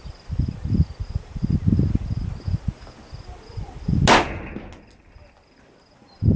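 A single 9mm pistol shot from a Beretta 92FS firing a 115 gr Hornady XTP round, a sharp loud crack about three and a half seconds in with a short ringing tail. Before it there are irregular low rumbles, with a faint steady insect chirring throughout.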